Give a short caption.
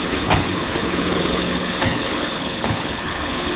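An iRobot Roomba 800-series robot vacuum running on a hardwood floor.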